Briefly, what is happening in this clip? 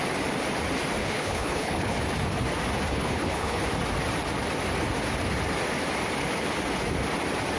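Heavy rain falling as a steady, even hiss.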